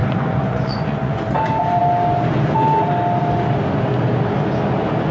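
MTR M-Train electric multiple unit running, heard from inside the car: a steady rumble of wheels on track and running gear, with thin steady whine tones that jump between two pitches a few times in the middle.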